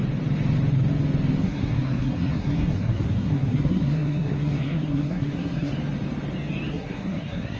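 Low engine rumble of a motor vehicle passing close by, swelling about half a second in and slowly fading away.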